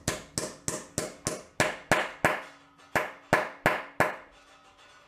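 Repeated sharp metal-on-metal taps, about three a second with a short pause about three seconds in, as a Keysert installation tool is hammered to drive the insert's locking keys into a repaired exhaust manifold stud hole in the SR20DET's aluminium cylinder head. A faint ring follows some taps.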